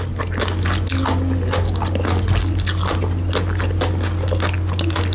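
Close-miked chewing: a mouthful of food chewed with many small, irregular crunches and wet clicks.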